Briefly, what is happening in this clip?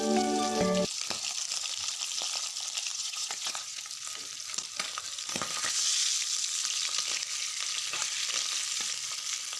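Pindang fish sizzling as it fries in hot oil in a wok.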